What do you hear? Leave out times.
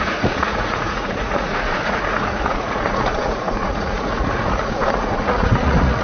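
Hitway BK10S folding fat-tyre e-bike ridden over a rocky trail: a steady rush of tyre and trail noise.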